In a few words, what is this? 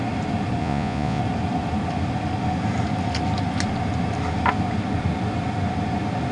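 machine hum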